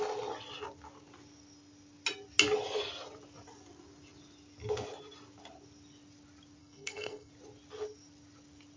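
Soup being stirred with a flat metal spatula in an aluminium wok: the spatula scrapes and knocks against the pan in several short spells, while the butter is mixed in. A faint steady hum runs underneath.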